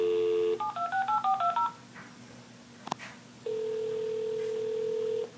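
A telephone heard through its speaker: a two-note dial tone, then a quick run of keypad tones as a number is dialled about half a second in. After a click, one steady ring tone of just under two seconds is heard while the call goes through.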